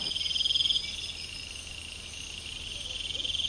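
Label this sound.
insect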